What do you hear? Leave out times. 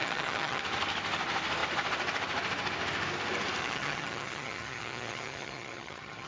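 Engine of a three-wheeled mini dump truck running as it is driven, with a rapid, even pulse.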